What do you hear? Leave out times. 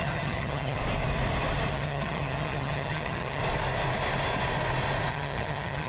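Freight cars of a long mixed freight train, boxcars and covered hoppers, rolling past at a steady pace: a continuous rumble of steel wheels on rail at an even level.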